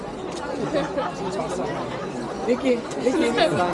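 Crowd chatter: several people talking at once, their voices overlapping with no single speaker standing out.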